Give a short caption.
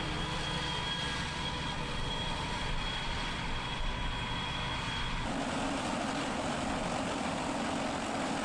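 Heavy self-propelled harvest machinery running in a chicory field: the engines of a root tipper and a harvester, with no voices.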